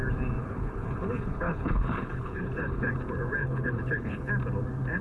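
Dashcam audio from inside a car at highway speed: steady road hum with faint talk from the car radio, and a single short thud about two seconds in as a slab of ice strikes the windshield and cracks it.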